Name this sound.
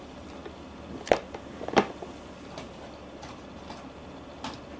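cooktop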